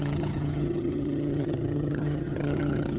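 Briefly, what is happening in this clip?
KTM EXC enduro dirt bike's four-stroke single-cylinder engine running steadily under throttle while riding a trail.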